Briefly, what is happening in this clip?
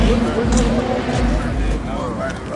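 A motor vehicle passing by on the road.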